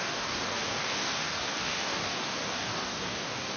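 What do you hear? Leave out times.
Ocean surf: waves breaking offshore and washing up over the wet sand in a steady rushing wash.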